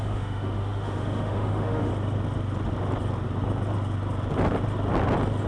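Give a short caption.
Quad bike engine running steadily while riding along a gravel track.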